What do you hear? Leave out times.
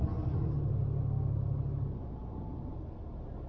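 City transit bus heard from inside, its engine and tyres making a steady low rumble as it drives.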